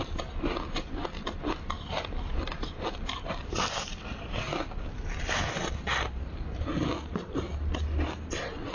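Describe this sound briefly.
Close-miked biting and chewing of yellow foam ice: a dense, continuous run of crisp crunches and crackles, with louder clusters each time a new bite breaks off.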